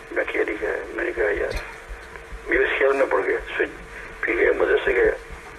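Speech only: a man speaking in three short phrases with pauses between them. A faint steady hum can be heard in the pauses.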